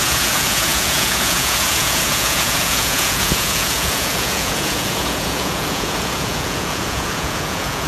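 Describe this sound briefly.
Steady rushing noise of surf breaking on a cobble beach, with no single wave standing out.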